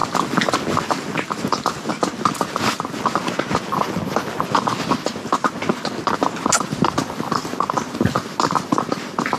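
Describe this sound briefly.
A horse's hooves clip-clopping on a stony gravel track.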